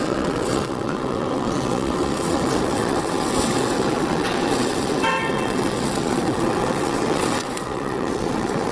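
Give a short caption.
Handheld gas blowtorch burning steadily as it sears pork belly on a steel griddle: a continuous, loud rushing flame noise.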